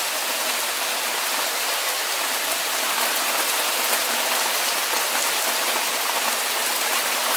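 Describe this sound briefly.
Steady rain falling, an even hiss that does not change, with faint scattered ticks of individual drops.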